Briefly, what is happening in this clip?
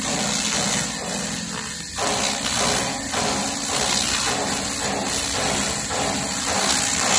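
1500 W handheld fiber laser cleaning rust off a steel tube frame: a steady crackling hiss as the beam burns the rust away.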